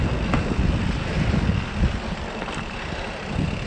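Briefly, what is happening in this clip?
Wind buffeting the microphone of a rider moving along a trail: an uneven, low rumbling rush that rises and falls, with a faint high thin tone behind it.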